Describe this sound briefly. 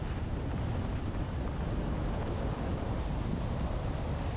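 Wind rushing over a GoPro action camera's microphone at skiing speed, a steady low buffeting, with the hiss of skis sliding over packed snow underneath.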